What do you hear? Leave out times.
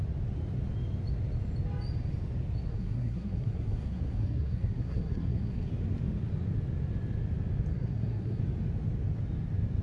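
Steady low outdoor rumble of wind buffeting the microphone, mixed with distant city traffic, holding an even level throughout.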